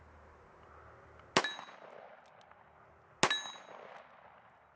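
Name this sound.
revolver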